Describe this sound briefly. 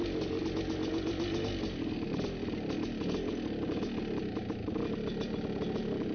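Dirt bike engine running hard on a trail ride, its revs rising and falling as the rider throttles on and off. Frequent short knocks and rattles come from the bike over the rough, rocky track.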